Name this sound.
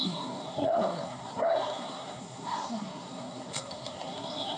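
dog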